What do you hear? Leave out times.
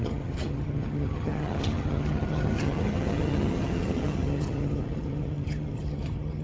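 Close-miked chewing of chili-salt roast duck: wet mouth sounds and many sharp crunching clicks from biting the crisp skin, over a low steady hum.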